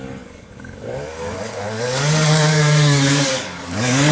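Enduro motorcycle engine revving: the pitch climbs over about a second, holds high for a second or so, drops away, then revs up again near the end.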